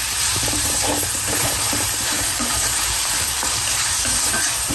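Chopped onions sizzling in hot oil in a cast iron kadai on high heat, stirred with a spatula: a steady sizzle with frequent light scrapes and taps of the spatula against the pan.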